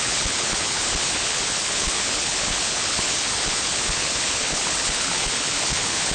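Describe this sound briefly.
Loud, steady static hiss, even and unbroken and strongest in the treble, with no speech in it: the recording's audio feed is carrying only noise.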